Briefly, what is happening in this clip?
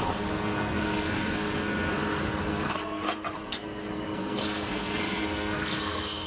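CNC metal-spinning lathe running with a steady motor hum while its forming roller presses a spinning copper disc over the mandrel. The roller makes a rough rubbing and scraping noise that swells and eases several times.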